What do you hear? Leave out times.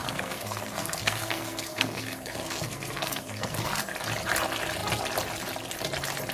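A spoon stirring thick, simmering chicken curry with peanut butter in a stainless steel pot: continuous wet stirring and bubbling, with light clicks and scrapes of the spoon against the pot.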